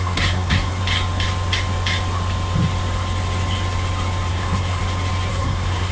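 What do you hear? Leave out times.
Craft-knife blade scraping along a pencil's graphite lead.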